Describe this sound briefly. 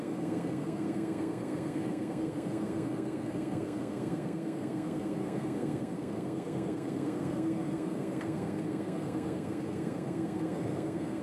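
Steady cabin noise of a Boeing 747-400 from a window seat over the wing on descent: engine drone with a steady low hum over rushing airflow.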